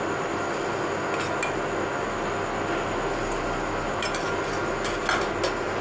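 A metal spoon clinking lightly against stainless steel bowls while spices are spooned into the mix: a few short taps, most of them in the second half, over a steady background hiss.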